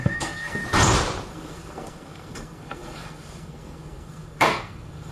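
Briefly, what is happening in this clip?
Door sounds from a Manchester Metrolink M5000 tram at a stop.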